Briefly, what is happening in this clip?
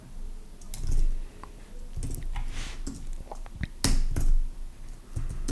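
Computer keyboard keystrokes and clicks, scattered and irregular, while code is edited.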